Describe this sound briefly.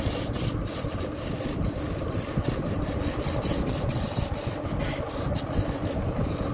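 Electric wood lathe running with a steady hum while the spinning wooden vase blank is worked by hand, giving a continuous rasping scrape with many sharp ticks.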